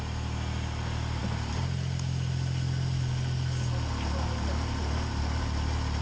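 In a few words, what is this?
engine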